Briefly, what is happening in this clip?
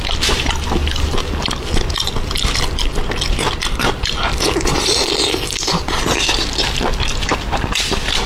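Wet chewing, biting and shell crunching of raw-marinated black tiger prawns: a steady run of short crackly clicks.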